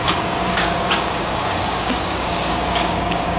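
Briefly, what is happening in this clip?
Room tone in a small room: a steady faint hum with a thin whine, broken by several light clicks and taps.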